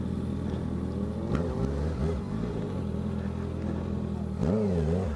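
Honda CB650F motorcycle's inline-four engine idling steadily, with the pitch swinging up and down briefly, once about one and a half seconds in and again around four and a half seconds in.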